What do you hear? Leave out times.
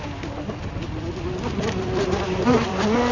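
Radio-controlled speedboat's motor running hard across the water.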